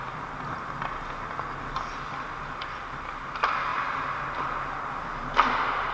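Ice hockey play in an indoor rink: skate blades scraping and carving on the ice, with sharp clacks of sticks and puck about three and a half seconds in and again near the end.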